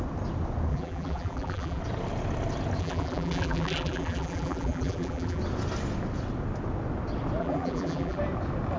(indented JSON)
{
  "title": "Berlin: Vermessungspunkt Friedel- / Pflügerstraße - Klangvermessung Kreuzkölln ::: 30.11.2011 ::: 16:16",
  "date": "2011-11-30 16:16:00",
  "latitude": "52.49",
  "longitude": "13.43",
  "altitude": "40",
  "timezone": "Europe/Berlin"
}